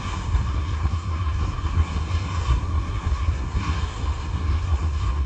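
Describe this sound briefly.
Jet boat under way, its engine running steadily, with wind rumbling on the microphone and water noise along the hull.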